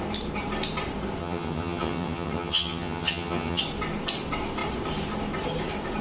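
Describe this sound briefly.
Fingers mixing rice and chicken curry on a stainless-steel plate.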